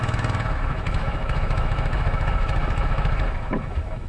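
Small wooden boat's engine running steadily as the boat travels along the river, with its higher-pitched noise thinning about a second in and a light knock or two.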